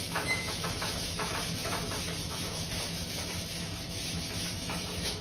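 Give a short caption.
Whiteboard duster rubbing across a whiteboard in quick back-and-forth wiping strokes, faint.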